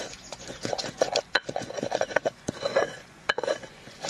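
A hand-held grinding stone (lohoro) being rubbed back and forth over a flat stone slab (silauto), crushing a wet tomato chutney paste: irregular stone-on-stone scraping with sharp clicks and knocks.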